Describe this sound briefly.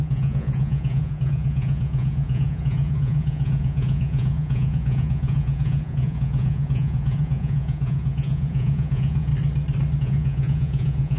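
1997 Harley-Davidson Electra Glide Standard's Evolution V-twin engine running at idle.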